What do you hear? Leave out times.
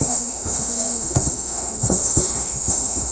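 Wire whisk stirring cake batter in a bowl, clicking irregularly against the sides over a steady high-pitched chirring.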